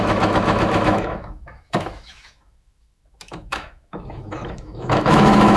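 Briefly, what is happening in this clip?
Electric domestic sewing machine stitching a seam in stop-start runs.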